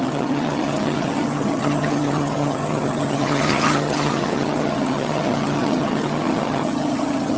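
Large mixing machine's motor running steadily as its paddle churns starch and water into a thick slurry, with wet sloshing, and a short louder rush of noise about three and a half seconds in as water pours in.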